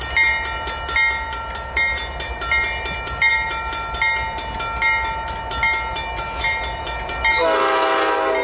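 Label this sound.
train horn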